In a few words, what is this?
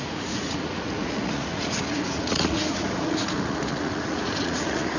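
ambient noise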